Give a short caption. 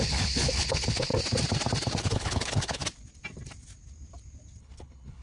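Footsteps crunching through dry forest leaf litter.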